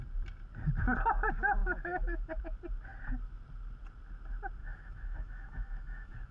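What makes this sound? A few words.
camera handling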